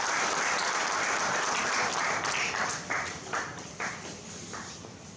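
Audience applauding: dense clapping that thins to a few scattered claps and dies away about four and a half seconds in.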